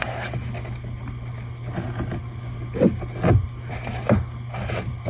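Hands smoothing and handling the paper pages of a planner: rubbing and rustling, with a few sharp clicks and taps, the loudest about four seconds in, over a steady low hum.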